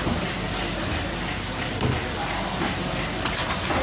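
Paper box forming machine running with a steady mechanical din, with sharp clacks about two seconds in and a quick double clack near the end.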